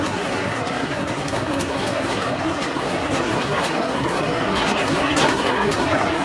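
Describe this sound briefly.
Peanuts rattling against the walls of a rotating octagonal stainless-steel coating pan as they are poured in and tumble: a dense, steady clatter of many small clicks over a low hum.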